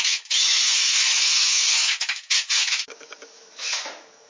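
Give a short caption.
Cordless drill spinning a hole saw that cuts through the sheet-metal inner panel of a truck hood, with the teeth grinding against the metal.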